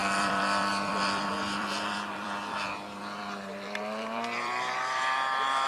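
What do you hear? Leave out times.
The GP 123 engine of a large RC Extra aerobatic model plane and its propeller.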